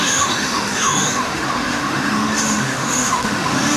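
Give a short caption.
A flock of Bohemian waxwings calling, with clusters of high, ringing trills throughout over a dense run of lower, quickly wavering chirps.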